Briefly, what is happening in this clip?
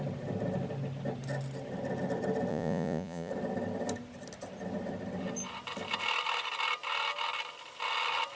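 Needle file rasping back and forth in a slot cut through a small steel plate held in a bench vise, stroke after stroke with short breaks between them.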